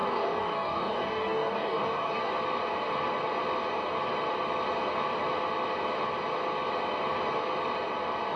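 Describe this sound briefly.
Model-railway DCC sound decoder playing a Class 59 diesel's EMD two-stroke engine at idle through the locomotive's small speaker.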